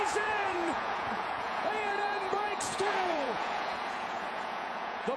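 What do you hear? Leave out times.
Large stadium crowd cheering loudly and steadily, with shouts and whoops over the top, as a quarterback's run is ruled a touchdown.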